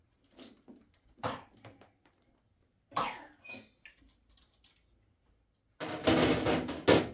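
A person coughing, with a longer run of coughs about five and a half seconds in.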